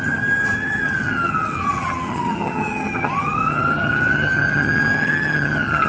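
Fire engine siren wailing: the tone slides slowly down, sweeps quickly back up a little past two and a half seconds in, holds high, and slides down again near the end.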